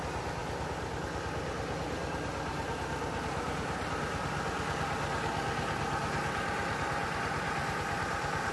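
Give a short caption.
Engine-driven mobile rice mill running steadily under load, the engine and the hulling and polishing machinery droning together as grain streams through.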